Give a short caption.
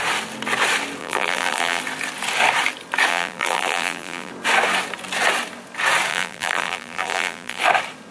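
Frosties cereal being stirred into melted chocolate in a metal mess tin with a spoon.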